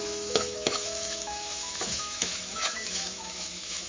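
Minced chicken with onions and spices sizzling as it fries in a non-stick kadai, with a spatula stirring and scraping it against the pan in a series of short scrapes.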